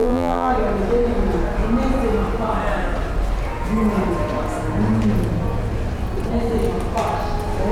Gloucester Quays Shopping Centre, Gloucester, UK - Real Time Walk in a Shopping Centre.
A real time wander through the cavernous interior of a modern covered shopping centre. This place is never really busy and individual sounds are easily recognised and the ambient sounds change rapidly. Recoded with a MixPre 3 and 2 x Bayer Lavaliers
South West England, England, United Kingdom, 19 July 2018, ~15:00